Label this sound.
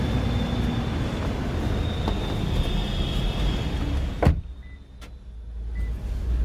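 vehicle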